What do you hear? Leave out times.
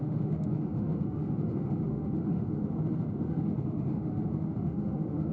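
Boeing 747-400's General Electric CF6-80C2 engines and the rush of air past the fuselage, heard from a window seat beside the wing. It is a loud, deep, even rumble that holds steady in flight, with no change.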